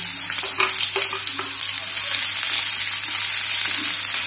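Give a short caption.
Mustard seeds crackling and popping in hot oil in a non-stick pan, the first step of tempering.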